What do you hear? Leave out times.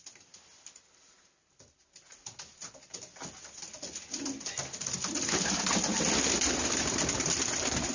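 Pigeons flapping their wings in a small room as one is caught by hand.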